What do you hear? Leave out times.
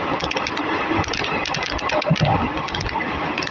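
A train running, heard from an ICF passenger coach: wheels rumbling on the rails with irregular sharp clicks and rattles and a few low thumps over the track.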